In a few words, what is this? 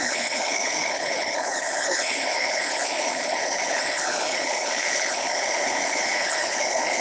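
steam locomotive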